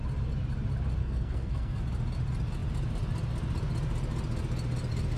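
Engines of classic cars running at a low, steady idle as they cruise slowly past in a line.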